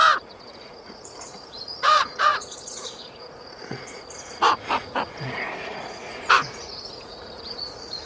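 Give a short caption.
A crow-type bird cawing in short, harsh calls, about eight in all, some in quick pairs or threes, over a steady high trill of crickets.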